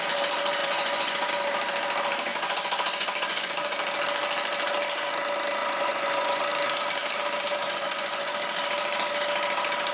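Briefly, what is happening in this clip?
Two electric demolition hammers, a 15 kg Hilti TE 1500 and a 30 kg DeWalt breaker, running at once with their chisel points driven into concrete blocks: continuous, steady hammering as the concrete cracks and breaks away.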